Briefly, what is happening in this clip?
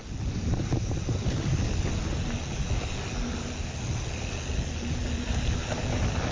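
Wind buffeting the camera microphone over the rumble and rattle of mountain bike tyres and frame on a dirt trail while riding.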